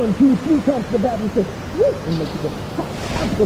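A person's voice making a quick run of short hoot-like sounds, about five a second, thinning out after about two seconds.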